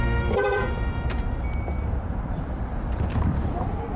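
A car door slammed shut on a large SUV, followed about a second later by a short pitched chirp like the car's remote-lock signal, then quiet steady street noise.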